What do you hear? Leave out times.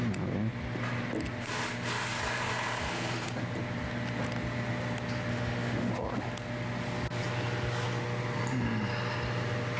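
A steady low machine hum, with scattered light clicks and knocks from a USB flash drive being plugged into a laptop and the laptop being handled.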